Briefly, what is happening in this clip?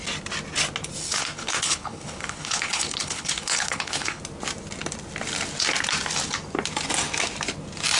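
Foil-laminate MRE ration pouches crinkling and tearing as they are opened by hand.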